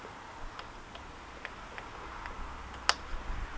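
A 6mm Allen key turning a steel bolt by hand: a scatter of light metallic clicks and ticks, with one sharper click just over two and a half seconds in.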